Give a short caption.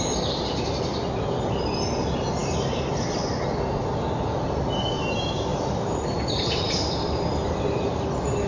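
Small birds chirping and calling faintly.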